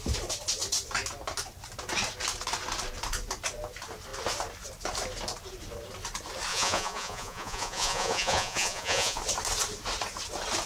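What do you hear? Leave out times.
Eight-week-old miniature schnauzer puppies playing: small puppy vocal noises mixed with many short clicks and scuffles of paws on the hard floor.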